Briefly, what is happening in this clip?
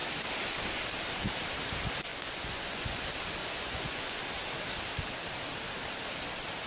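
Squid sizzling on a flat rock heated over a wood fire: a steady hiss.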